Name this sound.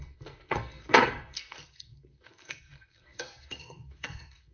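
cutlery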